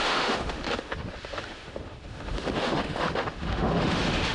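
Wind rushing over the microphone while going down a steep snow slope, with rough scraping of snow underfoot that swells and fades every second or so.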